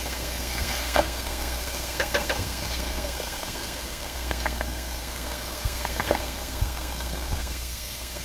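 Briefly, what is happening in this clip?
Roti canai cooking on a flat steel griddle, giving a steady sizzling hiss, with scattered short clicks and knocks from kitchen work.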